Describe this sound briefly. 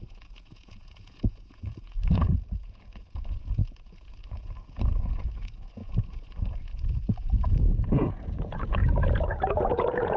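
Muffled underwater sound of water gurgling and sloshing.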